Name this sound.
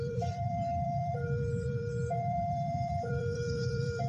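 crossing alarm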